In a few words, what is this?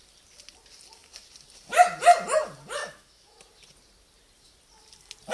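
dog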